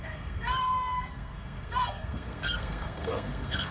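Wind rumbling on the microphone, with short bird calls repeating about once a second. A distant voice gives one long drawn-out shout about a second in.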